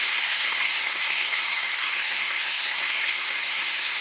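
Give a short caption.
Whole koi (climbing perch) frying in hot mustard oil in a frying pan: a loud, steady sizzle that rises sharply as the fish go into the oil.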